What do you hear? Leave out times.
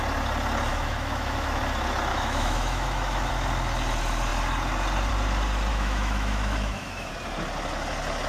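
Caterpillar C12 inline-six turbo diesel of a Sterling semi tractor running at idle.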